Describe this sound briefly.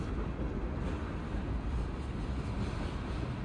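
Norfolk Southern freight train's tank cars rolling past close by: a steady, loud rumble and clatter of steel wheels on the rail.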